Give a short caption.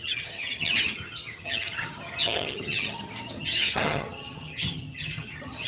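Many caged budgerigars chattering: a dense, continuous run of short chirps and squawks, with a few longer, louder calls standing out.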